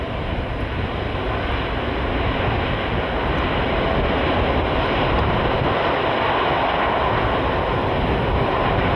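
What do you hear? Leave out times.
Freight train of oil tank wagons, hauled by an EF64 electric locomotive, running past on the rails.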